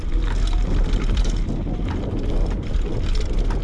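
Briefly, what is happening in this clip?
Mountain bike descending a dirt and stony trail at speed: knobby tyres crunching over dirt and loose rock, with frequent rattles and clicks from the bike over bumps. Wind buffets the microphone as a heavy low rumble.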